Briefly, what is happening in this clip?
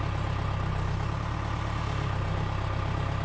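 John Deere 410B backhoe loader's diesel engine, just started, settling into a steady idle.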